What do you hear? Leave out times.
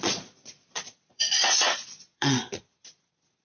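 A few short clinks and clatters of kitchen utensils and dishes.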